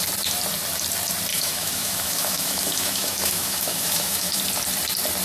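Egg-and-cornflour-battered chicken pieces deep-frying in hot oil over a low flame: a steady sizzle with scattered small pops and crackles. The sizzle cuts out briefly near the end and comes back louder.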